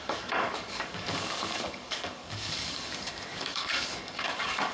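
Sheets of watercolour paper rustling and sliding on a wooden tabletop, with a few sharp taps and clicks as the cards and a paper cut-out on a wooden skewer are handled. The loudest tap comes about half a second in, and two more come near the end.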